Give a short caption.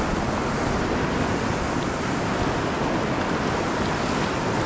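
Whitewater rapids rushing around a kayak close to the boat.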